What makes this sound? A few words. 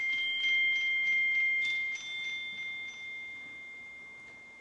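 metal percussion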